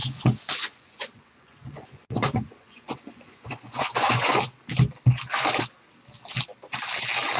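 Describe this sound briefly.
A sealed box of baseball cards being opened and its foil-wrapped packs pulled out and stacked: several bursts of tearing and crinkling wrapping, among sharp taps and clicks of cardboard and packs being set down.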